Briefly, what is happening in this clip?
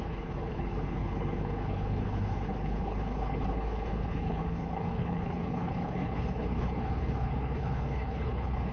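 City bus running along its route, heard on board: steady engine and drivetrain hum with whining tones that hold.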